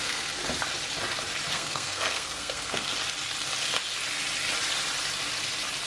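Salmon steaks sizzling steadily in a frying pan, with a few short scrapes and taps of a spatula as they are turned.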